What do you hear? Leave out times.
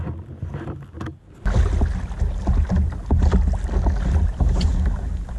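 Handling noise from a sit-on-top fishing kayak as the angler casts and works a squid jig.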